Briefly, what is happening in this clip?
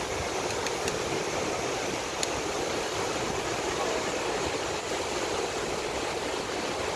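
Athirappilly waterfall rushing steadily: an even, unbroken wash of falling water.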